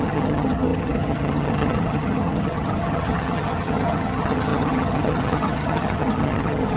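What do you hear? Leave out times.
Coastguard search-and-rescue helicopter, an AgustaWestland AW189, hovering: a loud, steady rotor and turbine sound with an even, fast beat from the rotor blades.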